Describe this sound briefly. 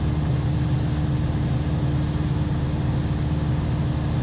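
Aircraft engine droning steadily during flight: a constant low hum with a steady tone above it, unchanging in pitch and level.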